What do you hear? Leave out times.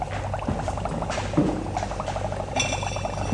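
Liquid bubbling and fizzing in laboratory glassware, a steady fine crackle.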